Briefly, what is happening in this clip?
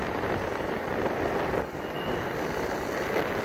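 Steady rush of wind and road noise on a motorcycle riding along at about 45 km/h, with no separate clear sound standing out.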